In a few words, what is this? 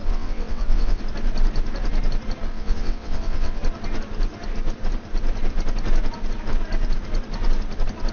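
computer mouse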